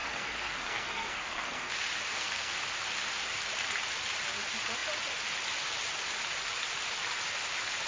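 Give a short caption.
Small waterfalls splashing over mossy rock ledges into shallow pools.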